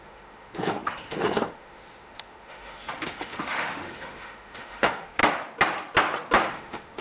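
Slammer tool striking a copper disc down into a copper moonshine-still cap piece to seat it tight. After some handling clatter, about seven sharp strikes come in the last three seconds, two or three a second.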